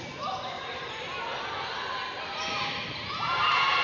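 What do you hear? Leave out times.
Volleyball game sound echoing in a large gym: several players' voices calling out and chatting, with ball hits and footfalls on the hardwood court during a rally.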